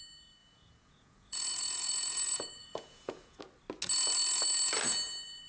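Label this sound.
telephone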